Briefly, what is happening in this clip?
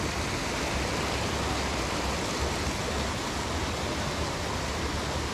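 A fast-flowing stream rushing over small cascades: a loud, steady rush of water.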